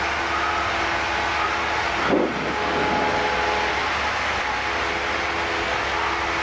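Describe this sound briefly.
Cessna 172's piston engine and propeller droning steadily at climb power just after takeoff, heard inside the cabin with loud rushing air noise.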